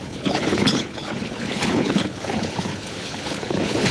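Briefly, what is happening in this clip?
Rummaging through a steel dumpster: cardboard boxes and plastic bags rustling and crinkling.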